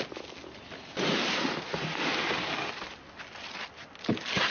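Packing being pulled out of a cardboard box: styrofoam blocks scraping and plastic wrapping crackling in a dense stretch, with a sharp knock a little after four seconds in.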